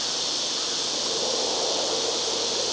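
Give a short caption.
A steady, high-pitched insect chorus, with faint scraping from a hand carving chisel working the wooden cane stem.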